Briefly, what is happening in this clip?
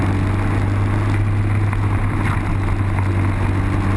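Onboard sound of a racing kart's Briggs & Stratton four-stroke engine running at speed under wind rush.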